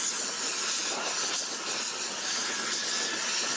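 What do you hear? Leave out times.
Steady hissing rush of a CMV-22B Osprey tiltrotor's turboshaft engines running with the proprotors turning.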